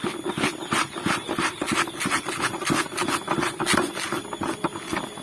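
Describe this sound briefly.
Granular MKP and calcium nitrate fertilizer being shaken and swirled in a bucket to mix.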